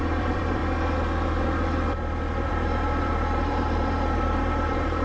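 Can-Am ATV engine running steadily under load while climbing a steep gravel road, with a brief dip about two seconds in.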